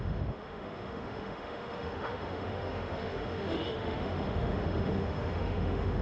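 Train running on the rails: a steady rumble of wheels with a thin, high squeal held throughout. The rumble dips just under half a second in and then slowly grows louder.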